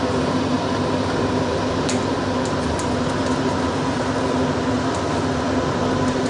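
Steady whirring hum of a kitchen fan, with a faint steady tone in it and a few light clicks.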